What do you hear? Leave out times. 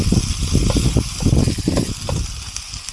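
Meat sizzling on an electric grill, a steady hiss.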